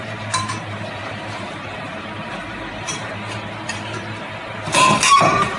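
A spoon clinking faintly against a metal bowl over a steady low hum, then loud sharp hits and a dense clatter near the end.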